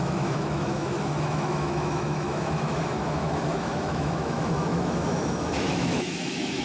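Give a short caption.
Jet engines of a TAM Airbus A320-family airliner running steadily as it taxis.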